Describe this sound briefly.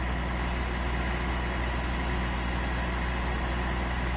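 Fire engine idling with a steady, unchanging low engine hum.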